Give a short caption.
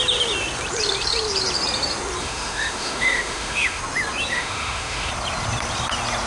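Outdoor birdsong from several birds: short chirping and warbling phrases over a steady background hiss, with a repeated low hooting call underneath for much of the time.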